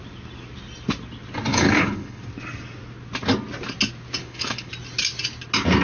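Irregular metallic clinks and taps of a hand tool against the brass water-line fittings as the pipe connections are worked on, with a louder cluster of knocks near the end.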